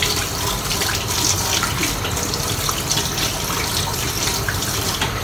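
Kitchen tap running into a stainless-steel sink, the stream splashing over hands being rinsed under it. The flow stops near the end.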